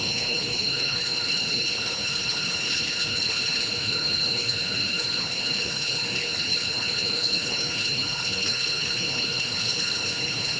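B-2 Spirit's General Electric F118 turbofan engines idling: a steady, high-pitched whine of several held tones over an even rush of jet noise.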